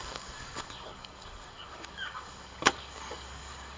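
Small scissors snipping through a tape bandage on a chicken's foot: a few light clicks, the sharpest about three seconds in. Faint chicken clucks in the background.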